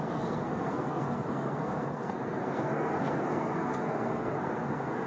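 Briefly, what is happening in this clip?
Steady cabin noise inside an Airbus A321 airliner in flight: an even rush of engine and airflow noise, holding at a constant level.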